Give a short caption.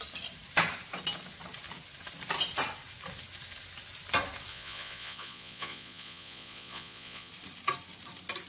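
Sliced bitter melon and garlic sizzling in oil in a nonstick skillet.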